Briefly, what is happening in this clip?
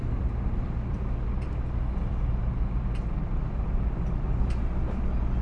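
A truck engine idling with a steady low rumble under city traffic noise. Over it.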